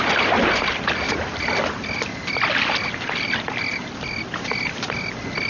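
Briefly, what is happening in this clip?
Water splashing and lapping in a swimming pool as a swimmer moves through it.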